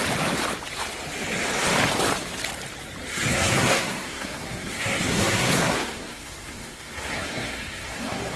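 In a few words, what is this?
waves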